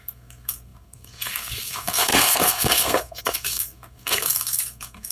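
Paper page of a hardcover picture book being turned: rustling and crinkling, loudest about two seconds in, with a shorter rustle near the end as the page settles.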